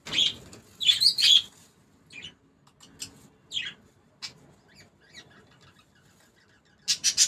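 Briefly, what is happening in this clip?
Pencil scratching on paper in short strokes.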